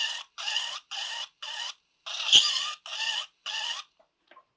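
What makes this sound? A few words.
rotary tool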